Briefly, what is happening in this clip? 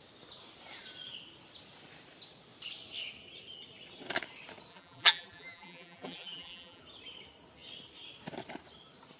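Woodland ambience: a steady high insect drone runs under scattered short bird chirps. A few sharp snaps of dry twigs and leaves come from someone walking through leaf litter.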